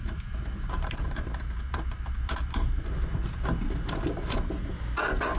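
Light, irregular clicks and rattles of hands handling wires and connectors at a PTAC capacitor, over a steady low hum. The clicks come in a denser, louder cluster near the end.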